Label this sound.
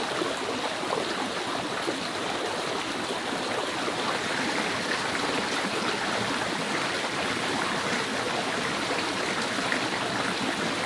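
water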